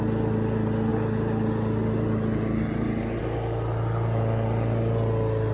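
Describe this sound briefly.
Lawn mower engine running steadily at a constant pitch while mowing.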